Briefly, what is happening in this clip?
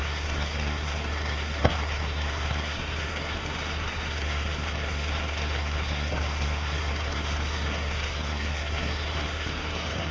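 Engine idling steadily.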